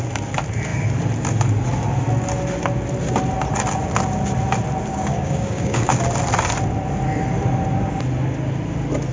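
Dry sand-cement lumps crushed by hand and crumbled into a plastic tub, the falling grit pattering and clicking onto the pile. A steady low rumble runs underneath.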